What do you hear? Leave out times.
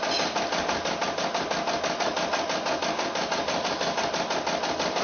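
CNY E960 computerized embroidery machine stitching steadily, its needle running at a fast, even rate over a steady hum.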